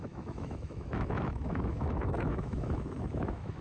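Strong wind buffeting the microphone, a rough, gusty rumble that grows louder about a second in.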